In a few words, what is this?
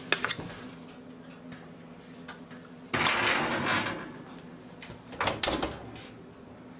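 kitchen utensils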